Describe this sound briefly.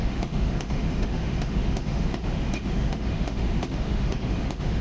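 Steady drone of engine-room machinery, with rapid, irregular metal knocks and taps running through it from work on a vacuum-pump part clamped in a vise.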